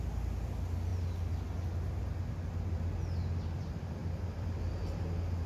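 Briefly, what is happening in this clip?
Steady low rumble of city traffic on an elevated expressway.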